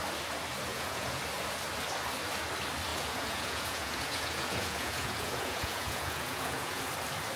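Steady rush of flowing water, even and unbroken.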